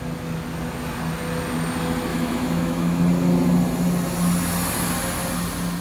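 East Midlands Railway Regional diesel multiple unit's diesel engines running with a steady hum as the train pulls away along the platform, getting louder about halfway through and then easing off as the last carriage passes.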